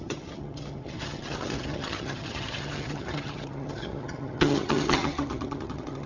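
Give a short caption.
Irregular clattering and knocking at a hot dog cart as an order is made up: a dozen or so sharp hits.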